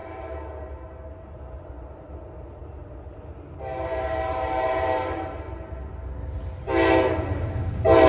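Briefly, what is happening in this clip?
Amtrak GE P42DC diesel locomotive's air horn blowing a series of long and short blasts for a grade crossing, getting louder as the train approaches. A steady low rumble of the oncoming train runs underneath.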